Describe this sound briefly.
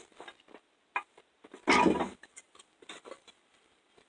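A fixed-blade knife striking a strip of wood.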